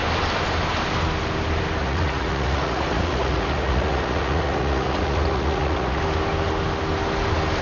Small hill, Sound of the waves, Fishing boats in the distance
Zoom H2n MS +XY
Huxi Township, Penghu County, Taiwan, 21 October 2014